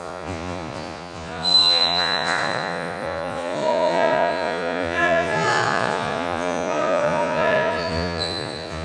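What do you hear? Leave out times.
Basketball bouncing on an indoor hardwood-style court during play, with players' voices calling out and brief high squeals, all echoing in a large sports hall.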